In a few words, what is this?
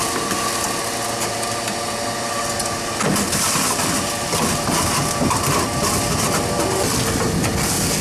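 power tool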